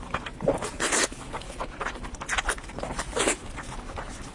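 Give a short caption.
Close-miked eating: meat torn from the bone, bitten and chewed, with many irregular wet clicks and smacks from the mouth.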